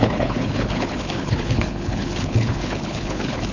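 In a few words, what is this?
whisk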